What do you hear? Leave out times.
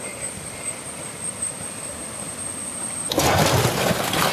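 Steady rush of running river water with a thin high whine.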